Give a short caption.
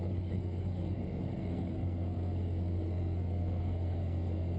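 Robinson R44 Raven II helicopter heard from inside the cabin, its six-cylinder piston engine and rotor system running steadily on the ground as a loud, low drone.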